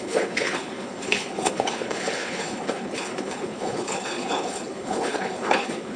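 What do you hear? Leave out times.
A freshly cast aluminium block and a metal hand tool clinking and scraping against each other and the moulding sand as the casting is worked loose and pulled from the mould box.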